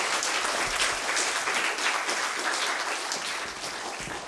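An audience applauding, with many hands clapping, fading a little towards the end.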